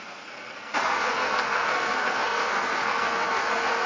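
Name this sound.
truck engine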